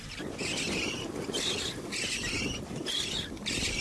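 Strong storm wind buffeting the microphone, a heavy low rush that thickens about half a second in, with a higher hissing gust sound that swells and fades about twice a second.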